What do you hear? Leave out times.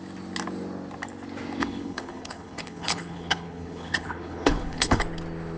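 Light, irregular plastic clicks and taps of wire ends and crimped ferrules being handled in a 3D-printed plastic project box.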